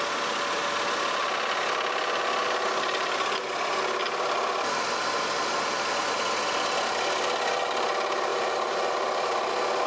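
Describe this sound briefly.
Axminster AW405FS scroll saw running steadily, its No. 5 modified-geometry blade cutting small leg details into a 17 mm tulipwood block.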